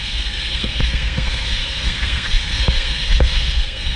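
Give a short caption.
Wind rumbling on an action camera's microphone while riding down a groomed slope.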